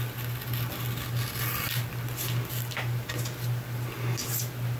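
English bookbinder's skiving knife being pushed along the edge of thick vegetable-tanned leather: a few faint, short scraping cuts, the sharpest about one and a half seconds in, over a low steady hum.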